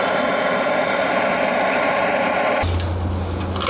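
Bernzomatic trigger-start propane torch burning with a steady hiss while heating a soldered copper pipe joint; it cuts off suddenly about two and a half seconds in. A low hum and a few sharp clicks follow.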